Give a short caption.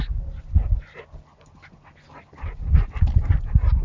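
Dogs play-fighting: panting, scuffling and bumping.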